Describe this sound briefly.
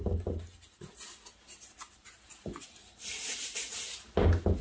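A piece of cardboard pressed and dragged through wet paint on heavy watercolor paper over a wooden board: scattered soft taps and rubs.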